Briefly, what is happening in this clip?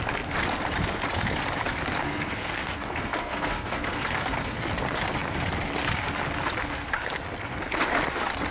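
Mountain bike riding fast down a rough dirt trail: continuous crunch of tyres on gravel and rattle of the bike shaking over rocks and roots, with frequent sharp knocks.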